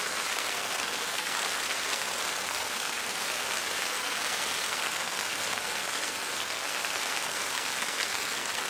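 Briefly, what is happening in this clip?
Steady rain falling on a tarp shelter overhead.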